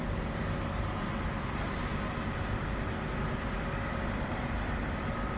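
Large buses idling: a steady low engine rumble with a constant hum over it.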